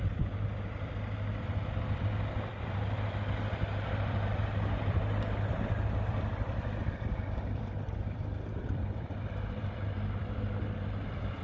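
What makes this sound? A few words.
tractor engine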